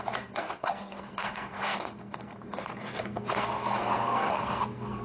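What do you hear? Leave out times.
Cardboard earbud retail box handled and opened by hand: an inner box sliding out of its printed sleeve.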